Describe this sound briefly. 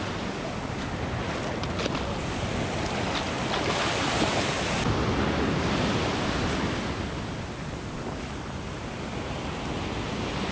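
Ocean surf breaking and washing up the beach, swelling and ebbing, with some wind on the microphone.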